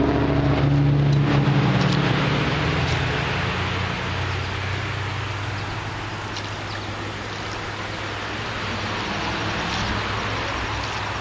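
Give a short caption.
Engine of a passing motor vehicle.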